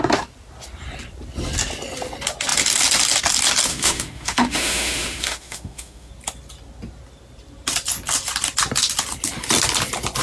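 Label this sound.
card pack wrapper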